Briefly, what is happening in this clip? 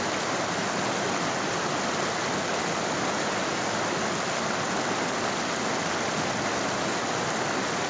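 Mountain creek rushing over boulders: a steady, unbroken wash of water noise.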